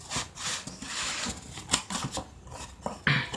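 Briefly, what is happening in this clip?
A cardboard box being opened and handled: the flaps scrape and rub.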